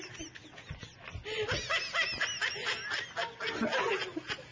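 A person laughing at a cat with a box stuck on its head, in a run of short, high-pitched bursts.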